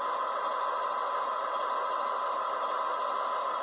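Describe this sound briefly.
Tsunami2 sound decoder in an Athearn CF7 model locomotive playing a diesel engine running steadily through the model's small speaker, thin and without deep bass.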